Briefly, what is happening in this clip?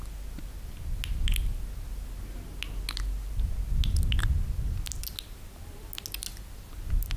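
Close-miked ASMR mouth sounds and kisses.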